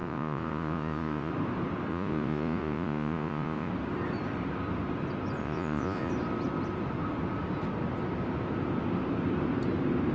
USACE EDP Romeoville, IL, USA - Asian Carp Electric Fence Dispersal Barrier
The last line of defense in an ecological nightmare scenario in the making. This site along the Illinois Canal, between an oil refinery and a coal pile, is the US Army Corps of Engineers latest, experimental attempt to keep the invasive Asian Carp from migrating past Chicago and into Lake Michigan. The water just north of this bridge is charged using sunken electrodes, thus discouraging the asian carp (and most other fish) from swimming further north, towards the city of Chicago and, eventually, invading the Great Lakes beyond. Natural echo enhanced by bridge acoustics.